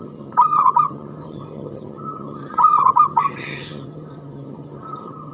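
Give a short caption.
Caged zebra dove (perkutut) cooing.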